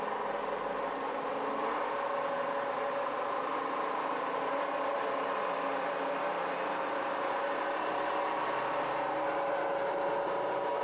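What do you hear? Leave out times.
Metal lathe running, its chuck spinning a turned metal spiral, with a steady whine from the motor and gearing.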